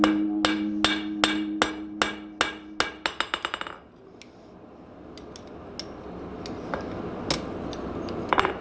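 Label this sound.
hammer and anvil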